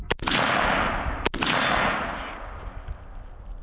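Two single rifle shots from an M16A1 (5.56 mm), about a second apart, each trailing off in a long echo.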